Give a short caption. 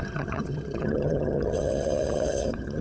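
Scuba diver breathing through a regulator underwater.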